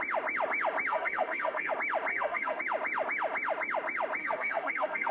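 Emergency-vehicle siren on a fast yelp, repeating a falling pitch sweep about four times a second.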